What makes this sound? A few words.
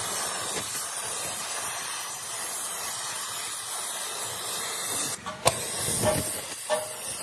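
gas torch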